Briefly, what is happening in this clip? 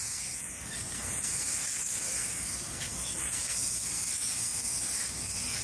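Two-component spray gun hissing steadily as it sprays black Expandothane coating under pressure from a SprayEZ SFT4500 hydraulic proportioner, the spray held on without a break.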